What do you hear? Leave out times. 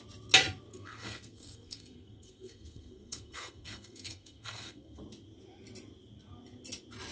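Kitchen knife peeling raw green mangoes: irregular scraping strokes through the firm skin, with sharp clinks as the blade and strips of peel hit a stainless steel plate.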